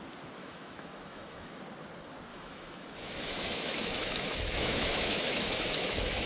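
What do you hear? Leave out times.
Trout and bass fillets frying with a steady sizzle.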